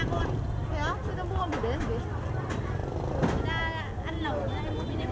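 Two people talking over the price of cheap ducks at a market poultry stall, over a loud steady low rumble of traffic or street noise.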